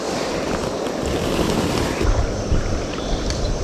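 Wind gusting against the microphone, low rumbling buffets over a steady outdoor hiss.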